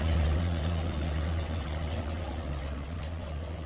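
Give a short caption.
Danubi tourist road train passing close by.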